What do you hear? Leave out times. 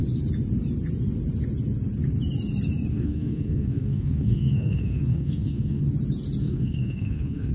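Jungle bush quail calling.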